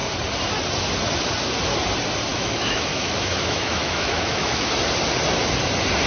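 Ocean surf breaking and washing in, a steady rush of water, with wind rumbling on the microphone.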